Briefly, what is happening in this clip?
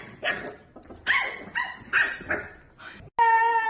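A dog barking in short, quick barks, six or so in a row.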